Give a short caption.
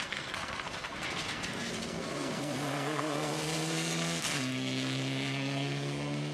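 Rally car engine under hard acceleration.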